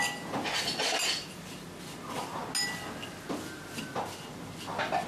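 Metal spoon stirring dry instant rice porridge flakes in a ceramic bowl, scraping through the flakes and clinking against the bowl, with two ringing clinks, one just after the start and one near three seconds in.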